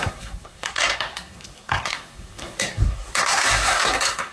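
Hard, set sesame-jaggery brittle pieces being lifted out of a stainless steel tray with a knife and laid on a ceramic plate: a run of clinks, scrapes and clatters, busiest about three seconds in.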